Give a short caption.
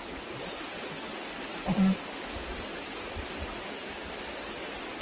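Insect chirping.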